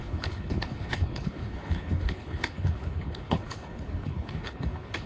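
Hikers walking on a dirt and stone trail: a run of irregular sharp clicks and taps from trekking pole tips and boots striking the ground.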